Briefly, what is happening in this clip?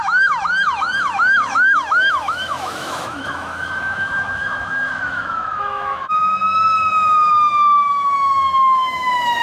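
Emergency vehicle sirens on a responding police SUV and fire rescue truck. A wail rises.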